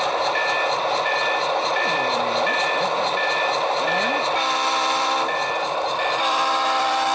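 Sound decoder of an Athearn HO-scale MP15AC diesel switcher playing its locomotive sounds through the model's speaker. A bell rings steadily, about one and a half strikes a second, over the engine sound. Two chord-horn blasts come about four seconds in and about six seconds in, the second one just over a second long.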